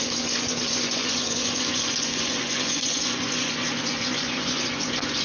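Aquarium water running through a siphon gravel-vacuum hose into a plastic bucket: a steady pouring rush. A low steady hum runs under it, and there is a single click about five seconds in.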